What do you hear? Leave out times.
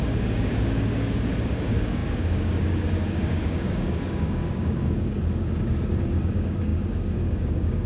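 Inside a moving PAZ 320414 city bus: the engine and road noise drone steadily, the engine's pitch drifting up and down as it drives.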